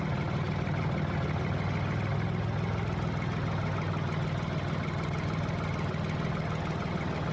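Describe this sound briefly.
An engine running steadily at idle, low and even.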